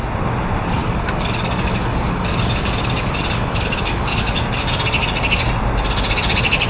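Outdoor ambience: birds calling in short, repeated, buzzy bursts over a steady low rumble.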